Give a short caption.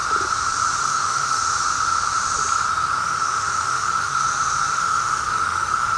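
Chorus of Brood V periodical cicadas: a steady, dense drone holding one pitch, with a fainter, higher hiss above it that swells and fades.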